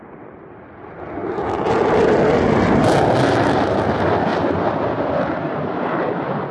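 Jet noise of a Panavia Tornado's twin RB199 engines as it takes off and climbs past. The sound swells sharply about a second in to a loud peak, then eases slightly.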